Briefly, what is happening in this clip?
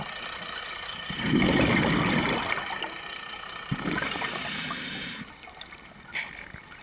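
Scuba diver breathing through a regulator underwater.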